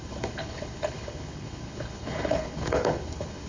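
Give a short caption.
Great Dane puppy chewing raw carrot pieces.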